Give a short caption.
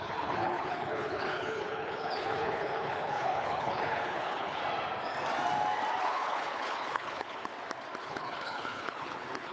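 A basketball bouncing on a hardwood gym floor as players dribble, over a steady background of spectators' and players' voices echoing in a large hall.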